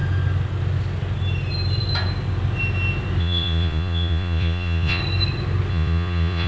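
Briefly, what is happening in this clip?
Crane ship's engine and grab-bucket winch running with a steady low hum, overlaid by short high metallic squeals and a few sharp clanks as the clamshell grab is worked on its cables.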